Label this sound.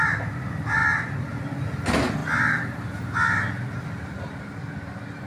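bird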